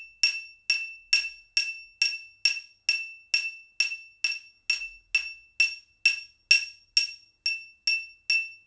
Sound effects > Other
Glass applause 32
applause, cling, clinging, FR-AV2, glass, individual, indoor, NT5, person, Rode, single, solo-crowd, stemware, Tascam, wine-glass